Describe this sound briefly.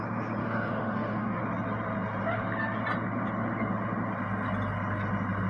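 Wheeled excavator's engine running steadily under load while its boom and bucket lift a coconut palm stump, a constant low hum.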